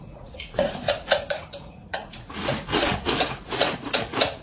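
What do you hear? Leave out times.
Chopsticks clicking and scraping on a ceramic plate as noodles are eaten, in quick runs of sharp clicks.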